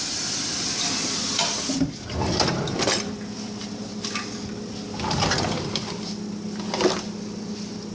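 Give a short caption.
Kitchen clatter: pans and metal utensils knocking and clinking, with rummaging through a utensil drawer.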